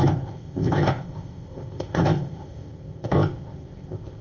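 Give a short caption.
Large dressmaking shears cutting through fabric laid on a table.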